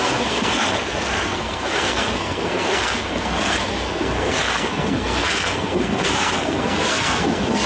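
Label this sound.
wading footsteps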